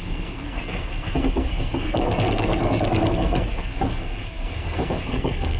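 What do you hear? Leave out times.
Passenger train running, heard from inside the carriage.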